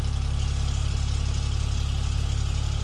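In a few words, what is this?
car engine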